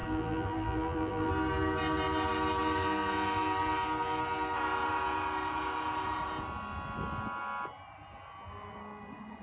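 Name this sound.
fire engine siren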